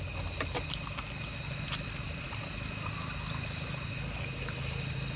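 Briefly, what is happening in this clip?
Night insects calling steadily in several high, even tones over a low, steady hum.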